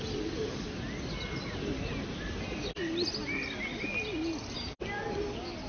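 Feral pigeons cooing in low, wavering calls, with small birds chirping higher over steady outdoor background noise. The sound cuts out briefly about three and five seconds in.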